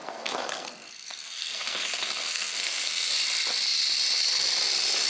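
Wooden toy trains rolling along wooden track, their wheels making a steady rattle that swells in after about a second and a half.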